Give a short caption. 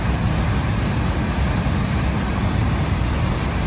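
Gooseberry Falls in high spring flood, a steady loud rush of water pouring over rock ledges, with its tone shifting suddenly a few times.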